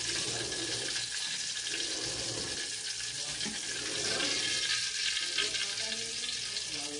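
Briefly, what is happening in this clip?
Hot cooking oil sizzling and crackling in an aluminium wok where daing (dried salted fish) has just been fried, with a metal spatula working in the pan as the fish is lifted out.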